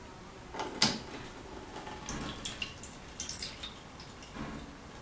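Water poured from a brass jug's spout into a terracotta bowl, a thin stream trickling and splashing faintly. A light knock about a second in is the loudest sound.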